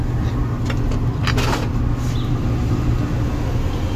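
Steady low mechanical hum of background ambience, with a few faint clicks about one and a half seconds in and a short rush of noise near the end.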